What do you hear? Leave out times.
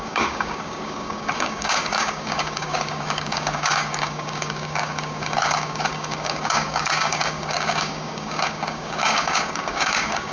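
A 3x3 Rubik's cube being turned fast during a speedsolve: rapid runs of plastic clicking and clacking from the layers, in quick bursts with short pauses between them.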